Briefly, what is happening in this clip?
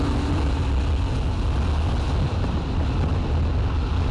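Yamaha MT-07's parallel-twin engine running while the bike is ridden, with heavy wind noise on the microphone.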